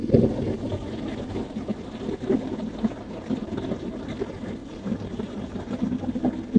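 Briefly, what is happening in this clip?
Low, irregular rumbling and rustling of a handheld camera being moved about, over a faint steady hum.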